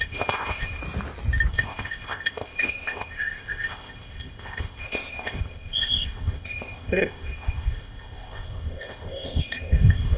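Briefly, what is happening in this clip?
A herd of goats in pasture: a few scattered bleats over the light ringing of small bells.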